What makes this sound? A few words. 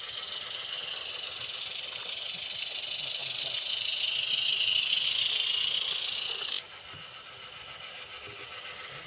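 model steam locomotive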